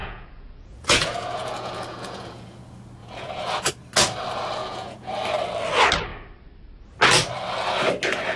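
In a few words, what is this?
fingerboard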